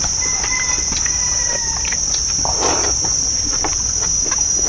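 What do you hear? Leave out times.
A steady, high-pitched insect drone, with repeated noodle slurping and clicks of chopsticks and spoons against stainless steel bowls.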